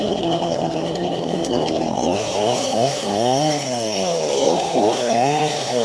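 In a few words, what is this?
chainsaw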